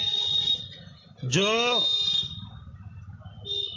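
A man's voice through a public-address loudspeaker, saying one word in Urdu about one and a half seconds in. A thin, steady high-pitched whine hangs in the pauses on either side of the word.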